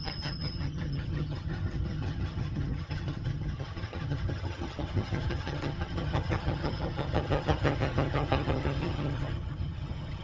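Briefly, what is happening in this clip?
Peppercorn A1 Pacific 60163 Tornado, a three-cylinder steam locomotive, running slowly along the line, with a steady rhythm of exhaust beats and wheel clatter.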